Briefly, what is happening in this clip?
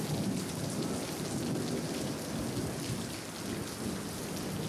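Steady rain with rolling thunder from a severe thunderstorm.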